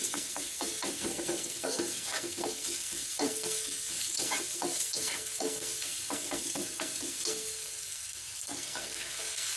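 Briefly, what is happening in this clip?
A spoon stirring and scraping scrambled egg in a non-stick wok.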